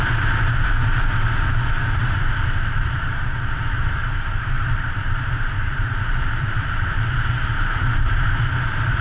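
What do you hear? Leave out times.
Wind buffeting the microphone of a bike-mounted camera on a fast road-bike descent: a steady rush with a deep rumble.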